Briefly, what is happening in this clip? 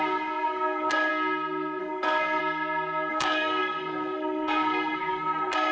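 The large 1922 De Poli bronze church bell, tuned to E-flat, swinging in full in the Friulian style.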